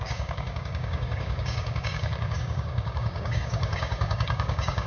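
An engine running at a steady idle: a low, evenly throbbing rumble.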